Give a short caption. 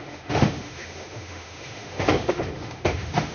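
Cardboard cartons of cup drinking water being handled and set down while unloading: several thumps and knocks.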